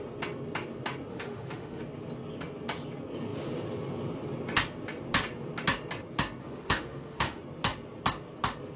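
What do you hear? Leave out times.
Hand hammer doing repoussé work on a sheet-steel acanthus leaf over a stake. First comes a long run of light, quick taps.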